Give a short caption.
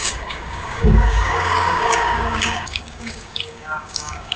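Close-miked eating: wet chewing and lip smacks of rice mixed with paneer masala gravy, eaten by hand, heard as a steady string of short sharp clicks.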